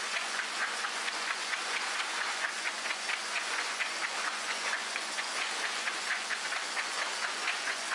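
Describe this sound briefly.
Automatic sawmill board line running steadily: conveyor rollers and saw heads make a continuous mechanical clatter with a rapid, regular pulsing over a steady hum.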